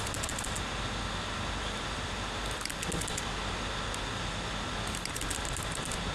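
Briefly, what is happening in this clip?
Computer keyboard keys clicking in short quick bursts.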